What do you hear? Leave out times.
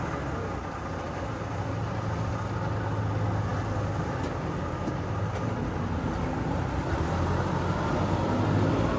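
Kubota DC-105X combine harvester's diesel engine and threshing machinery running steadily, growing gradually louder as the machine comes close.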